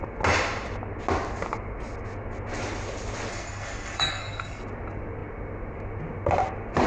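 Metal spoon clinking against glass cups while spooning chocolate cake crumbs: about five sharp, separate clinks, one ringing briefly about halfway through.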